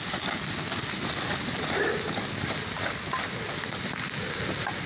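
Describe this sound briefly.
A knife chopping green pepper on a camp pan.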